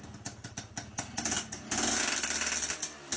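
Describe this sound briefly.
Two-stroke single-cylinder Yamaha 125ZR engines with barrel-type aftermarket exhausts, revved on the stand in repeated blips. Between the blips they fall back to a fast, sharp popping idle. Two bikes are heard in turn.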